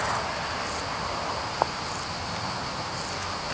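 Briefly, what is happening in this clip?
Insects chirping steadily in a high, even drone over faint outdoor background noise.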